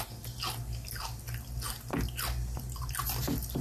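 A person chewing crunchy potato chips close to the microphone: a run of irregular crisp crunches, several a second, with a few louder bites about two and three and a half seconds in.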